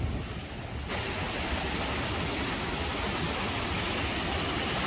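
Ocean surf washing in at the shoreline: a steady rush of small breaking waves that swells about a second in and then holds.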